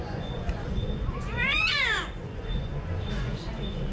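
A newborn baby gives one short cry about one and a half seconds in, rising and then falling in pitch.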